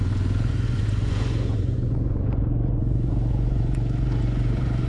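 Motorcycle engine running at a steady speed while riding, with an even hiss of wind and road noise over it that swells briefly about one and a half seconds in.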